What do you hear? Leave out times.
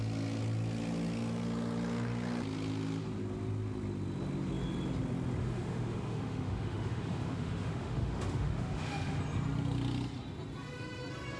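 Tractor's diesel engine running while driving slowly, its pitch sinking as it eases off.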